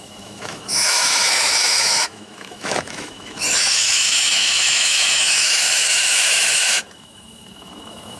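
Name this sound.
spray can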